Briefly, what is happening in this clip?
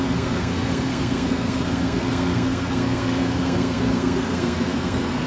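A steady low mechanical hum over a constant hiss, unchanging throughout.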